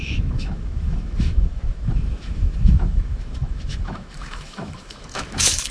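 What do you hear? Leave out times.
Wind buffeting the microphone as a loud, uneven low rumble on an open boat deck, with scattered clicks and knocks.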